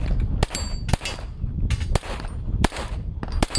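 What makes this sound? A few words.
gunshots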